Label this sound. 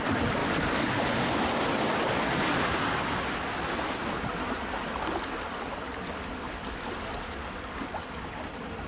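waves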